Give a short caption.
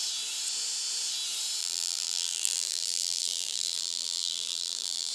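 Steady high hiss of insects with a regular, repeating chirping pulse, broken by a few brief sharp clicks.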